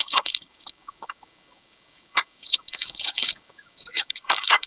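Metallic clinks and rattles from handling a motorcycle's rear wheel, drive chain and axle parts, coming in three short clusters, the loudest near the end.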